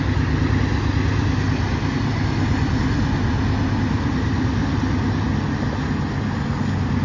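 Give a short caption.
Norfolk Southern diesel locomotive leading an intermodal train on its approach, its engine's low drone growing steadily louder.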